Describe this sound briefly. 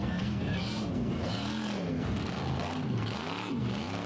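Rock bouncer's engine revving hard up and down over and over as the buggy climbs a steep dirt hill.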